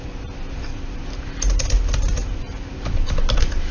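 Computer keyboard typing: two short bursts of keystrokes, the first about one and a half seconds in and the second near the end.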